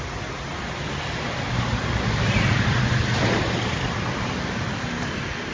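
A passing road vehicle: a low rumble swells from about one and a half seconds in, peaks around the middle and fades away, over a steady background hum.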